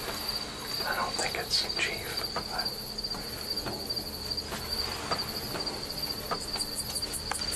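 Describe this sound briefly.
Evening insect chorus of crickets, one continuous high-pitched trill held steady throughout, with a few faint rustles and clicks.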